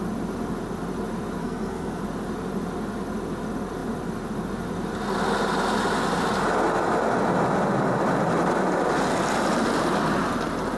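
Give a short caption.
High-pressure water jets of a touchless car wash spraying over the car, heard from inside the cabin.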